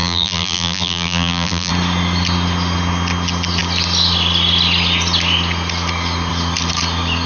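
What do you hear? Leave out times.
Backyard birds calling and chirping, with scattered sharp clicks.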